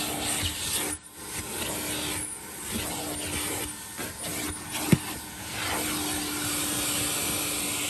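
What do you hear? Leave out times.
1969 Electrolux Model 1205 canister vacuum running with a steady hum and suction hiss. Its plastic crevice tool rubs and scrapes over the car's carpet, with a few sharp knocks against the trim.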